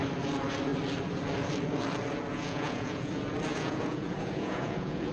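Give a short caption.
Aerobatic propeller plane's piston engine running hard in a low pass, a steady buzzing drone whose pitch bends up and down as it manoeuvres.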